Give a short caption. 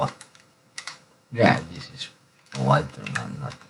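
A man's voice in short, indistinct phrases and murmurs, with a few sharp clicks between them.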